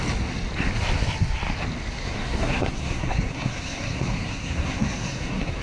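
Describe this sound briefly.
Kiteboard planing over choppy water: a steady rush of water and spray mixed with wind noise on the chest-mounted camera, with scattered short knocks as the board hits the chop.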